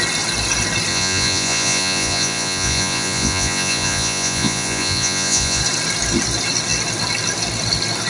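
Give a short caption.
Bacon sizzling faintly in a covered electric skillet, a steady hiss with a few faint ticks.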